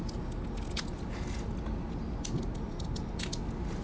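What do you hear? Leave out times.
Eating steamed ba khía (small mangrove crabs) by hand.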